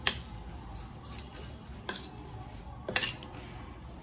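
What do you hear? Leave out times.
Metal spoon clinking and scraping against a stainless steel bowl while stirring flour and water into a batter. There are several sharp clinks.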